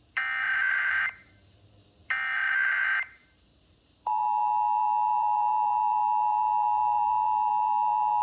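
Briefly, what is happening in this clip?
Emergency Alert System test tones from a Midland emergency radio: three short bursts of warbling SAME header data.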